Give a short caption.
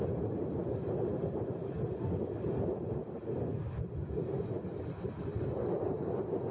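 Antique clover huller running, driven by a long flat belt from an antique tractor's engine, with a steady mechanical din throughout.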